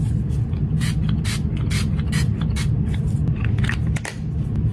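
Tower 28 facial spray's fine-mist pump bottle pressed again and again, a quick run of short hisses, several a second, that stops a little after four seconds in, over a steady low hum.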